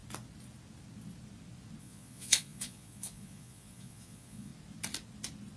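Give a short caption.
Irregular sharp clicks and snaps of a deck of oracle cards being shuffled and handled.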